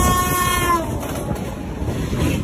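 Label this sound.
train horn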